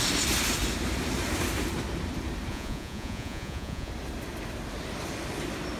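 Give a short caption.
Canadian Pacific double-stack intermodal freight train rolling past: a steady rumble of wheels on rail with a clickety-clack of wheels clicking over the track.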